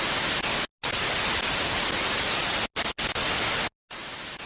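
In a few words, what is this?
TV static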